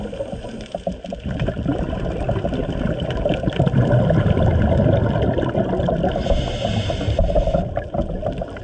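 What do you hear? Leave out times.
Scuba diver breathing through a regulator underwater.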